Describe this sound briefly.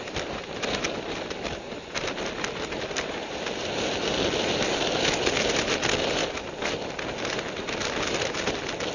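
Wind rushing over the microphone of a camera on a road bike ridden at speed, a steady rush with frequent crackles, over the rumble of the tyres on tarmac.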